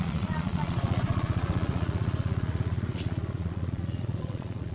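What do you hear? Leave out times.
A motorcycle engine passing by.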